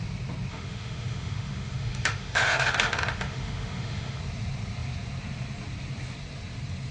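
Continuous low rumble of a thunderstorm, one unbroken drone rather than separate thunderclaps. A brief louder noise comes about two and a half seconds in.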